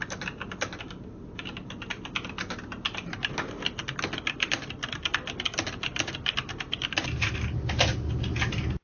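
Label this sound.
computer keyboard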